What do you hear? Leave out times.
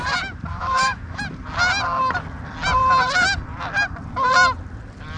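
Flock of Canada geese honking in flight: a rapid, irregular string of short honks, several birds calling over one another.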